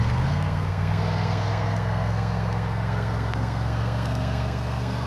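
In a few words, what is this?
vehicle engine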